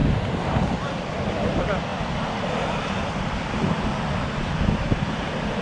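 Wind buffeting the microphone in a steady rumble, over the wash of surf breaking on the beach.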